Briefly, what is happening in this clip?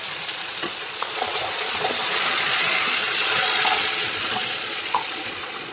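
Cooked dal poured from a pressure cooker into a hot kadai of tomato-onion tempering, sizzling.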